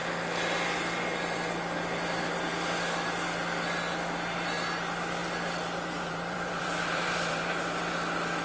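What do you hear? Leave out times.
Engine of a small ride-on road roller running steadily as it rolls across a grass field.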